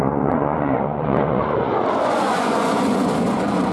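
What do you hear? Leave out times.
Jet noise of a Mirage-family delta-wing fighter (SNECMA Atar 9C turbojet) flying low with its landing gear down.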